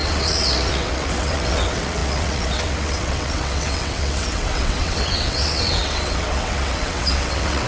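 Outdoor street ambience: a steady low hum with small birds chirping now and then, a few short high chirps spaced out near the end.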